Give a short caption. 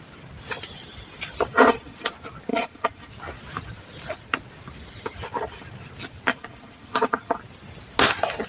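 Flint being knapped.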